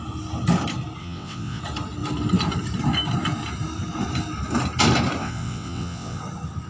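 Tracked hydraulic excavator digging, heard from a distance: a steady diesel engine and hydraulic drone with scattered metallic clanks from the bucket, one sharp clank about five seconds in being the loudest.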